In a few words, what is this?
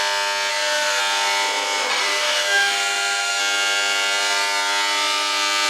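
electrical buzz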